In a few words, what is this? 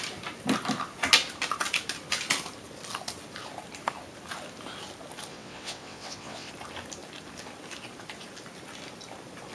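dog chewing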